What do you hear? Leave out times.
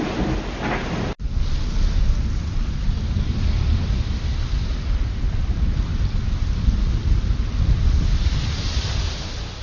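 Rushing water and wind from a 60-foot offshore racing yacht sailing fast through a rough sea at around 20 knots: a steady rush of spray and sea with a deep rumble and wind buffeting the microphone.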